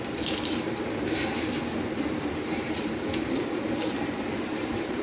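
Scattered small crackles and clicks of shell being picked off a boiled egg by hand, over a steady low hum.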